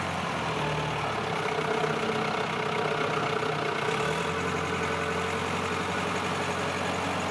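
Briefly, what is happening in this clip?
Allis-Chalmers 840 wheel loader's engine running as the machine is driven.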